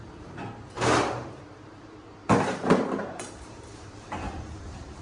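Sheets of mesh being handled: a brief swish about a second in, then a loud clattering knock followed by a second knock and a click, and a smaller knock a little later.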